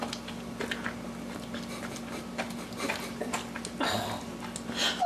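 Rhodesian ridgeback licking and chewing cake off a tile floor: soft, irregular wet smacks and clicks of tongue and jaws.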